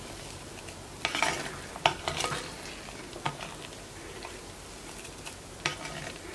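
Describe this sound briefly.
Metal spoon stirring thick fermented dosa batter in a ceramic bowl, with several short clinks and scrapes of the spoon against the bowl.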